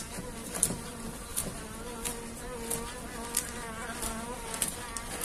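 A bee buzzing in a steady, slightly wavering drone. Short crisp crackles come about once a second as a plastic uncapping scraper cuts through the wax cappings of a honeycomb.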